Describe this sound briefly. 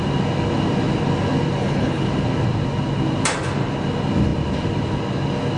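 Traction elevator car travelling down its shaft.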